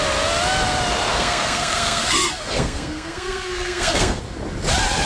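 Whine of an FPV quadcopter's DYS 2205 2300KV brushless motors spinning DAL 5040 three-blade props, with wind rush, heard from the onboard camera. The pitch holds steady at first, then swoops sharply up and down twice in the second half as the throttle is punched and cut.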